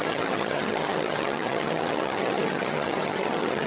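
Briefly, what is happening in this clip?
Shallow rocky river running over stones and rock ledges in riffles: a steady, even rush of water.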